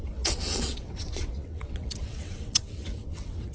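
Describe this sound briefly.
A person biting and chewing something crunchy close to the microphone.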